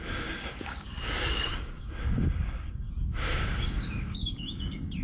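Wind rumbling and buffeting on the microphone, with a small bird singing a run of short chirps in the second half.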